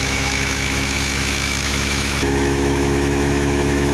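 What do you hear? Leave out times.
Tractor-driven wheat thresher running steadily under load: a constant engine drone with the whir of the threshing drum and fan.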